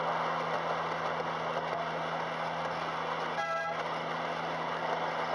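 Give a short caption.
Miniature railway train running steadily along its track, a continuous drone of the locomotive and wheels heard from aboard.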